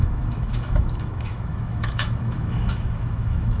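A few light clicks and taps as a spark plug boot is pushed back onto a small pressure washer engine's plug, the sharpest click about halfway through, over a steady low rumble.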